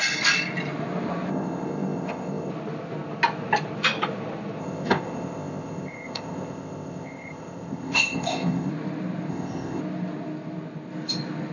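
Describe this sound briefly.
Metal tongs clinking and scraping in an aluminium sauté pan as spinach is tossed over a gas burner.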